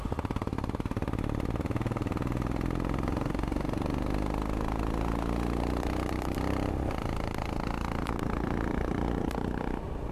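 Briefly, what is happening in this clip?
Royal Enfield Himalayan 411 cc single-cylinder motorcycle engine running while riding in traffic, its pitch rising and falling.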